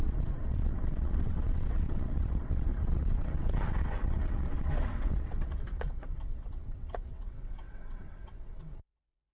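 Dashcam audio from a stationary car: a steady low rumble in the cabin, with a brief noisier stretch about four seconds in as cars collide at the junction ahead, and a few sharp clicks a couple of seconds later. The sound then fades and cuts off suddenly about nine seconds in.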